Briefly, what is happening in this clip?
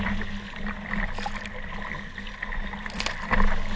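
Kayak on rough water: paddle strokes and waves splashing against the hull in irregular swells, with sharp knocks now and then.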